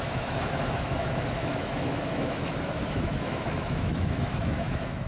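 1967 Oldsmobile Toronado's 425 cubic-inch V8 idling steadily, then cutting off near the end as the engine is shut down.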